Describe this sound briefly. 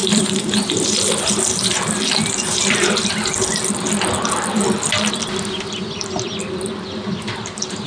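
Flatbread dough frying in oil in a wide steel pan, a steady sizzle with scattered pops.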